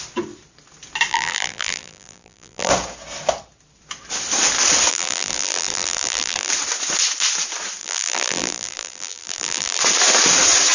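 Bubble wrap being unwrapped by hand, the plastic crinkling and rustling. Only scattered handling clicks and a few brief rustles at first, then steady crinkling from about four and a half seconds in, loudest near the end.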